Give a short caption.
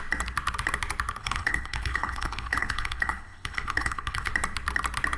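Typing on a custom 65% mechanical keyboard with Holy Red Panda tactile switches lubed with Tribiosys 3204, a brass plate in a stacked-acrylic case, and thick SA double-shot ABS keycaps: a fast, continuous stream of key clacks.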